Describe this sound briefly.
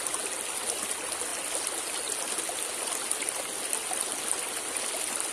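River flowing: a steady, unbroken rush of moving water.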